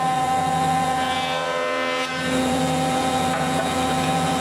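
Delta DJ-30 jointer's cutterhead running and planing the face of a rough board, with the sound of the cut ending about two seconds in. The jointer then runs on freely with a steady hum.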